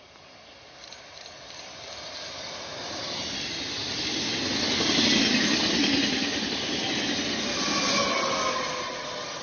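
Trenitalia regional push-pull train with an E.464 electric locomotive pushing at the rear, approaching and passing: a rush of wheels on rail that builds to its loudest about four and a half seconds in. Near the end, as the locomotive goes by, steady whining tones and a high hiss come in.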